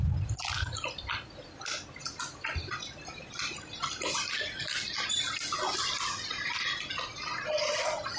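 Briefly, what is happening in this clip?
Close-up wet eating sounds: fingers picking through fish and rice in coconut-milk curry, with chewing, lip smacks and many small sticky clicks.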